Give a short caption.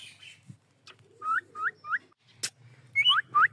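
Grey cockatiel chirping: quick runs of three to six short rising notes, repeated many times, with a few rougher calls in between.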